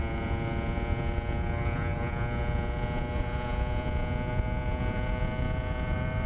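Yamaha RX-King's single-cylinder two-stroke engine running at steady, fairly high revs through a packing-power aftermarket exhaust, its pitch creeping slowly upward. Wind rumble on the microphone underneath.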